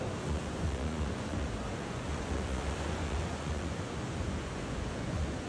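Ocean surf breaking and washing up the sand, a steady rush of noise, with wind buffeting the microphone in low rumbles.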